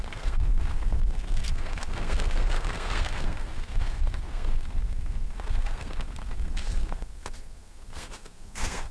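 Wind buffeting the microphone in a low, gusting rumble, with short crunching footsteps in snow over the last few seconds.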